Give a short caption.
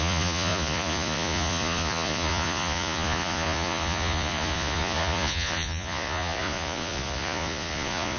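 Hot-water pressure washer spraying a tractor chassis: a steady hiss from the jet over the low, even drone of the washer's pump.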